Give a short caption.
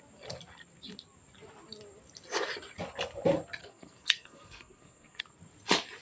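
Eating sounds: slurping and chewing of instant noodles.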